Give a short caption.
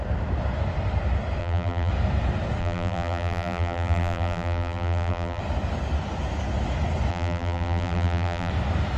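Union Pacific freight train passing: the steady rumble and rail noise of freight cars rolling by, tank cars among them.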